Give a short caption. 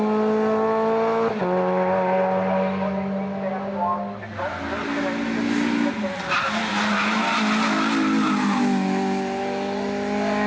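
Renault Clio race cars running hard at high revs as they corner and accelerate uphill past the camera, one car after another, the engine note jumping in pitch several times with gear changes.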